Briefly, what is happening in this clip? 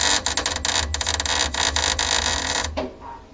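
Arc welder plug-welding a steel fuel tank strap extension onto the strap.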